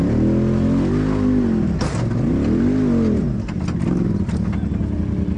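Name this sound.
UTV engine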